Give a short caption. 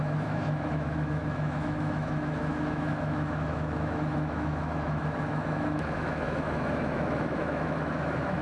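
Helicopter turbine engines and rotors running steadily: a constant high turbine whine over a low engine drone.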